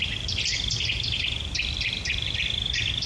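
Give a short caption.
Outdoor nature ambience: a steady high trill of crickets with many quick bird-like chirps, over a low rumble.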